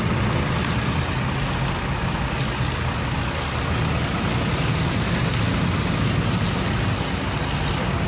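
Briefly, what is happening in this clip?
Aerosol chain lube hissing in long sprays onto a motorcycle drive chain as the rear wheel is spun by hand.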